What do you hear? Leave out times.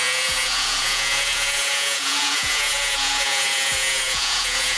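Electric angle grinder with an abrasive disc grinding the edge of a steel brush cutter blade piece. The motor runs continuously and the disc scrapes against the metal with a steady whine.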